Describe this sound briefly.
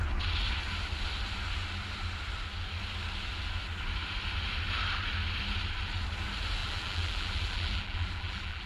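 Airflow buffeting a GoPro's microphone in paraglider flight.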